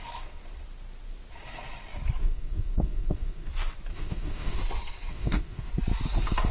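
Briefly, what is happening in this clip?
Axial SCX24 micro crawler's small electric motor and gears whirring in spurts as it crawls, with its tires scraping and knocking over logs and rock.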